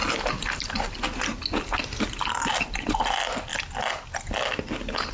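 Close-miked chewing of raw sturgeon sashimi with its crunchy spine cartilage: a quick, irregular run of crisp crunches and wet bites.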